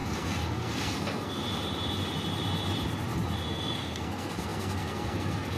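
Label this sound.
rumble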